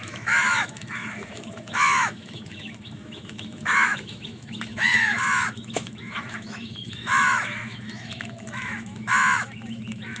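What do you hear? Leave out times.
House crows cawing, many birds calling one after another in short harsh caws, singly and in quick pairs.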